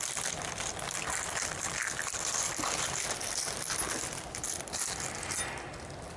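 Clear plastic packaging bags crinkling as they are handled, with a small bag of screws drawn out of a larger bag. Irregular crackles that thin out and fade near the end.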